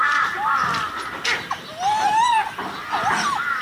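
A string of short animal calls, each rising and falling in pitch, several in quick succession.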